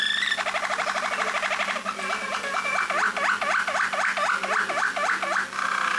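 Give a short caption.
Male Malinois Waterslager canary singing.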